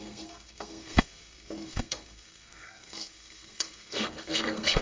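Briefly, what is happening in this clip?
Perforated metal spatula scraping and stirring diced potatoes around a metal kadhai, in spells with short pauses, over a low sizzle of frying. A couple of sharp knocks of metal on the pan stand out.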